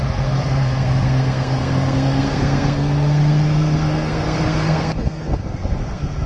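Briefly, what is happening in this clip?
Kawasaki sport motorcycle engine running at cruising revs, heard from the rider's seat over steady wind and road noise. Its pitch rises and falls slowly with the throttle.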